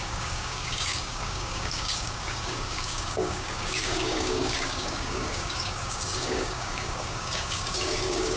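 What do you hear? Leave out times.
Bathroom faucet running steadily into a sink, splashing over a clear plastic 3D-printer resin vat as it is rinsed out by hand, with a few short light knocks as the vat is handled in the basin.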